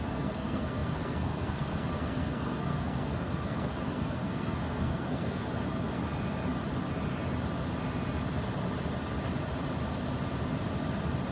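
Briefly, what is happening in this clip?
Steady cabin noise of an Embraer ERJ-145 in its climb: the drone of its rear-mounted Rolls-Royce AE3007 turbofans and the rush of air.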